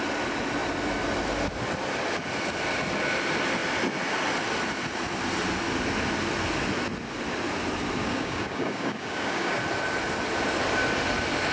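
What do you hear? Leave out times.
GWR Class 800 train running slowly past along the platform, with steady rumbling from the wheels and rails and a constant whine from its traction equipment.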